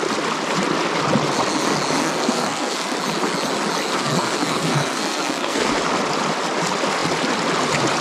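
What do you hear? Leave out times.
Fast, riffled creek water rushing steadily.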